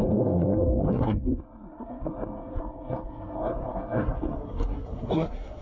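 Camera plunged underwater: a loud muffled rush of water and bubbles for about a second and a half. It then breaks the surface into water sloshing and lapping around the camera, with a few sharp splashes near the end.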